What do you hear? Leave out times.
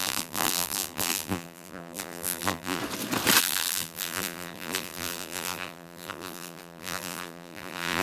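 Hook-and-loop (Velcro) fastener ripping as a loop panel is peeled off a nylon bag flap.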